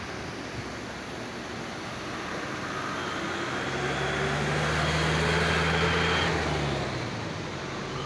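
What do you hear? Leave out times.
Steady rush of a fast-flowing, muddy mountain river.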